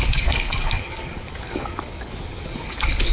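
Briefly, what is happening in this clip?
A dog's paws pattering and scuffing on a dirt forest path, close up, with the low rumble of the dog's own movement.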